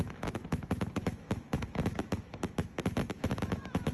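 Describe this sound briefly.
Fireworks barrage.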